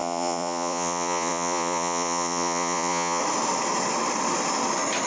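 Propane burner firing a homemade swirl furnace, a steady even hiss with the graphite core at about 1300 degrees. A faint click about four and a half seconds in.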